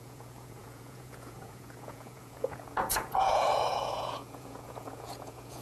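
A person slurping and sucking in air through an open mouth for about a second, about three seconds in, taking in a hot mouthful of boiled webfoot octopus and spinach. A couple of small clicks come just before it, over a faint steady low hum.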